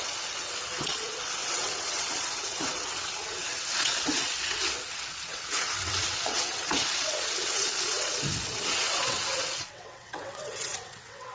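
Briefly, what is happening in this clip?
Eggplant slices frying in a pan in a little vegetable oil.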